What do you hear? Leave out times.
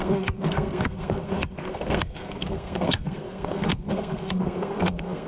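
A swarm of insects from a wild bee or wasp nest buzzing in a steady deep hum, with frequent sharp clicks scattered through it.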